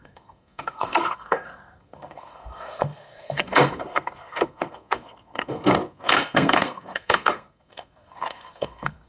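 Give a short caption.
A new computer mouse's retail packaging being opened by hand: a series of sharp snaps and clicks in clusters, with a denser stretch of crackling and scraping later on.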